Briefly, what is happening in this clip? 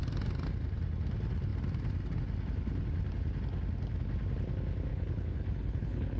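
Sport quad bike (ATV) engines running close by, a steady loud idle with throttle blips and revs several times over.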